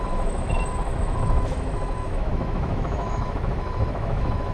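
Vehicle reversing alarm beeping at an even pace, a little under two beeps a second, over a steady low rumble of engines.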